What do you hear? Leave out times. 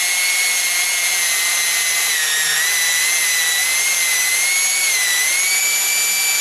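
Waterjet-powered homemade chainsaw running.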